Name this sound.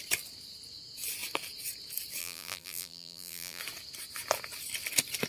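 leaf litter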